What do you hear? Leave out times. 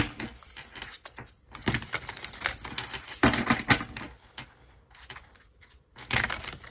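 A deck of tarot cards being shuffled by hand: several short bursts of cards rustling and flicking against each other, with brief pauses between.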